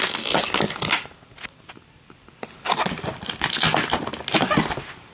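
Plastic toy packaging crinkling and crackling as it is handled, in two bursts of about two seconds each.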